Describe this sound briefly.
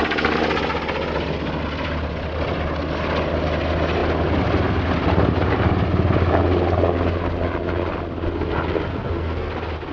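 NH90 twin-engine military helicopter flying a close display.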